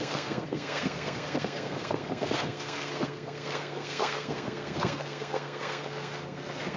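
Lake water splashing and slapping against the bow of a Lancer 25 sailboat under sail in a moderate breeze, in quick irregular splashes over a steady rush of wind on the microphone. A faint steady hum runs underneath.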